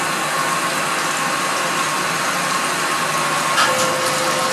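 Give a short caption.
Water-jet aspirator running off the tap: a steady rush of water as it pulls vacuum through a glass fritted filter funnel. It is working hard because the concentrated sulfuric acid slurry is so thick.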